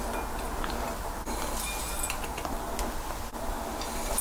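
Coarsely ground nuts and chopped pistachios poured into a cut-glass bowl: a quiet rustle with a few light clicks.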